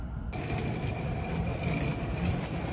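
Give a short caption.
Steady rumbling noise on a Shinkansen station platform, with a low rumble under a spread of hiss.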